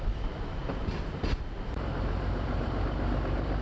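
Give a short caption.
Train wheels clicking and knocking over rail joints.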